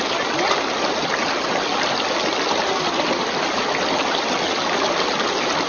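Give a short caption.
Shallow river rushing over rocks in small rapids.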